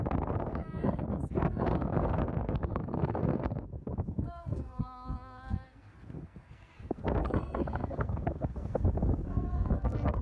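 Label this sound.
wind noise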